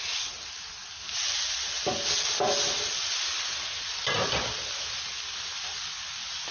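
Ground tri-tip burger patties sizzling on a Blackstone flat-top griddle, one patty freshly pressed with a metal burger press so it steams. A few sharp clicks stand out over the hiss, the loudest about four seconds in.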